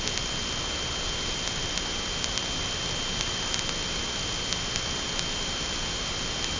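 Steady static hiss with a thin, high, steady tone and faint scattered ticks: the noise of an analogue FPV video link's recording while the plane sits still.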